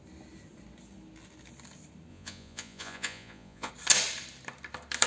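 Bolt action of a Gras M80 rifle converted to a 24-gauge shotgun being worked by hand: a run of light metal clicks, then two loud metal clacks with a short rasping slide, about four and five seconds in.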